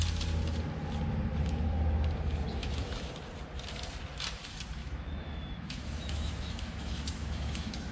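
Paper rustling and crackling in short bursts as a sheet is handled and pressed onto tape strips, over a steady low rumble that is louder in the first half.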